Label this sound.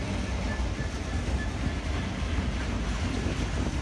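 freight train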